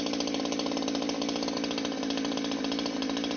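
Two-stroke chainsaw engine running steadily at an even, unchanging pitch, not cutting or revving.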